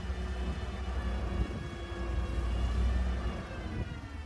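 1980 Ford grain truck running with a steady low rumble, while the hydraulic hoist lowers the tipped grain box. A high whine rides over the engine and drops in pitch about three and a half seconds in.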